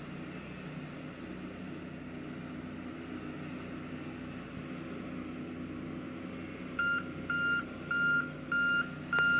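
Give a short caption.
Sakai SV525D vibratory road roller's diesel engine running steadily as it drives over loose earth.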